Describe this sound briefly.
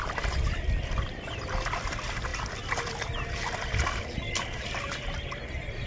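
Water splashing and sloshing in shallow floodwater as bare feet wade and hands grab through the grass.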